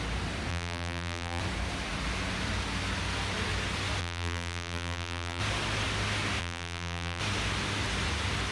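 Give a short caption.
Air bike's fan whooshing steadily as it is pedalled hard, with a low hum under the rush of air.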